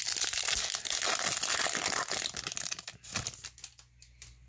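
Foil wrapper of a 2018 Topps Gallery baseball card pack being torn open and crinkled in the hands, a dense crackling that stops about three and a half seconds in.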